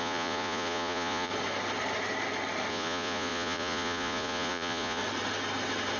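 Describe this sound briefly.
Small metal lathe running, its motor and gearing humming steadily.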